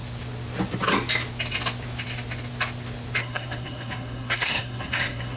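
Scattered small clicks and taps of bolts being started by hand on a Triumph TR6's front bumper support brackets, the loudest about two-thirds of the way through, over a faint steady hum.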